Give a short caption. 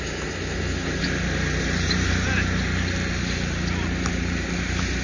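Steady low rumble of traffic noise under a pickup basketball game, with scattered short knocks of the basketball bouncing on the court and faint players' voices.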